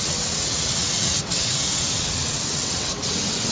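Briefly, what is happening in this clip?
Air-fed gravity-cup paint spray gun spraying onto a car body panel.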